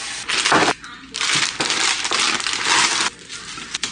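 Plastic and tissue-paper flower wrapping crinkling as it is handled and pulled open, in irregular bursts that stop shortly before the end.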